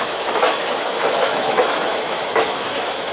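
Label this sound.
train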